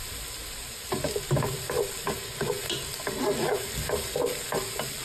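Wooden spoon stirring diced onion, fennel and garlic as they fry in olive oil in a stock pot, in quick irregular strokes against the pot from about a second in. A faint steady sizzle runs underneath.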